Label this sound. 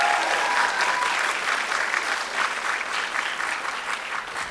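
applause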